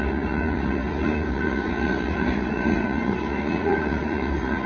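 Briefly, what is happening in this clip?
Loaded freight cars of a Union Pacific rock train rolling past at a grade crossing: a continuous rumble and rattle of steel wheels on the rails.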